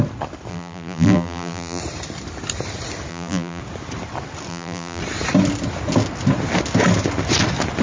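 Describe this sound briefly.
Logs knocking and scraping against the firebox of a wood-burning stove as they are pushed in through the door.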